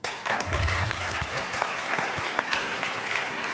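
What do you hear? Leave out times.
Audience of schoolchildren clapping, starting suddenly and going on steadily as a dense patter of claps.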